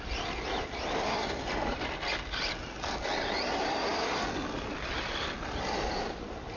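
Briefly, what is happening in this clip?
Radio-controlled off-road car driving around a dirt track.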